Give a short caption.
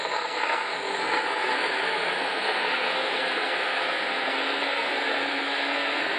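1998 Mack CL713 dump truck's diesel engine running, loud and steady.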